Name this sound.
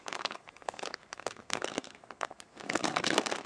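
plastic bag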